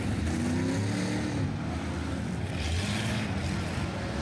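Demolition derby cars' engines running and revving together, a steady low rumble with pitch rising and falling in the first second or so.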